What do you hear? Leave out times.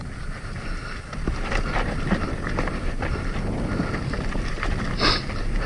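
Upland Vanguard hardtail mountain bike riding over rocky, gravelly trail: continuous crunching and clattering of tyres on rock, with the rigid frame and chain rattling over the bumps and wind buffeting the microphone.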